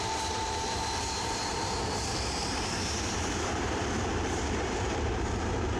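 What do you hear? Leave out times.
Airliner engines running loudly.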